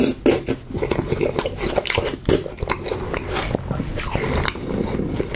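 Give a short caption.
Close-miked ASMR chewing and mouth sounds of someone eating soft strawberry desserts, with irregular sharp wet smacks and clicks.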